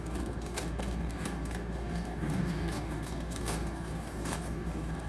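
Small packaging being handled and opened by hand, giving a few scattered sharp clicks and crinkles over a steady low hum.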